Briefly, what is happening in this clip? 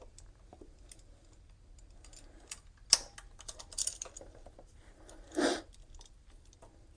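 Metal hand tools clinking: wrenches and a socket tool handled and fitted to tight bolts on a motorcycle engine's cylinder head. The sound is a scatter of light clicks, with a few sharper clanks.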